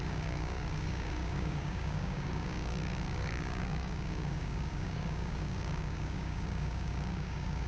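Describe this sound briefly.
Sonex light aircraft's engine and propeller running at low taxi power, heard from the airframe, with the engine speed stepping slightly up or down a few times.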